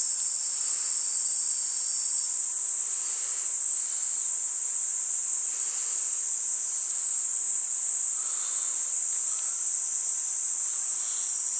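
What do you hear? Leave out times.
A steady, high-pitched chorus of insects chirring.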